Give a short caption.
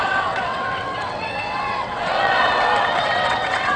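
Many voices shouting and calling out over one another across an open playing field, from players and sideline spectators during play.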